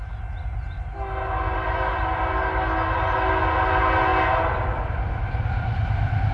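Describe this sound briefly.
Nathan K3LA three-chime air horn on a BNSF AC4400CW diesel locomotive sounding for a grade crossing: a series of long chord blasts with one short blast between them, growing louder as the train approaches. Under the horn runs the rising rumble of the locomotives.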